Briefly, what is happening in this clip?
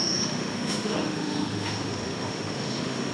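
Insects droning: one steady, high-pitched whine that runs on without a break, with a few faint clicks over it.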